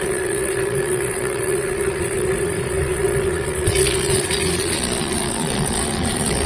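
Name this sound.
running water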